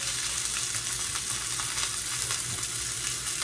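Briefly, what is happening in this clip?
Dry-aged ribeye sizzling in hot fat in a cast iron skillet.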